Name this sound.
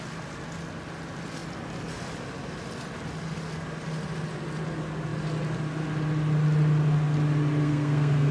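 engine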